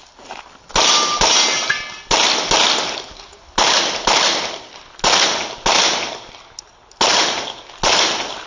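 Handgun fired in a USPSA stage run: ten shots in five quick pairs, each pair a bit under half a second apart. Each shot trails off in a short echo.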